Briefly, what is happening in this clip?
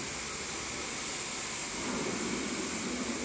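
Pressure washer spraying a jet of water over a soap-covered car to rinse off the foam: a steady, loud hiss of spray with machine noise beneath it.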